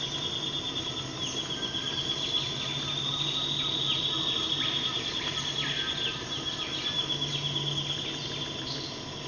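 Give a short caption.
Spot-winged antbird singing.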